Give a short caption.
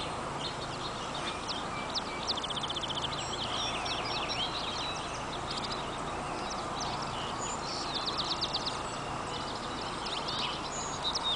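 Chorus of small songbirds chirping and trilling throughout, high-pitched and overlapping, over a steady faint background hiss of an open meadow.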